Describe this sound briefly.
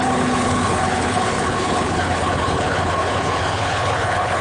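Loaded coal train of freight cars rolling past on steel rails, a steady rumble of wheels with thin, steady squealing tones from the wheels.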